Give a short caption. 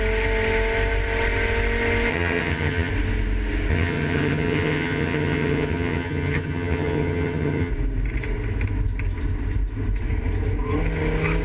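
Volvo 850 race car's five-cylinder engine heard from inside the stripped cabin, working hard around a circuit: it revs up through the gears in rising sweeps and drops in pitch at each shift and lift, over steady road and wind noise.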